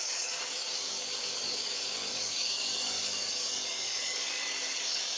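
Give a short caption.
Handheld power cutter with a disc blade cutting through a concrete lintel.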